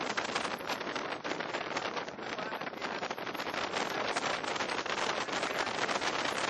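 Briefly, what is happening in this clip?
Wind buffeting the microphone in the open bed of a moving pickup truck: a loud, steady rushing noise with the truck's road noise underneath.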